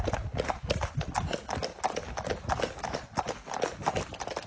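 Hooves of several horses clip-clopping on a paved road at a trot: a quick, uneven run of sharp clicks.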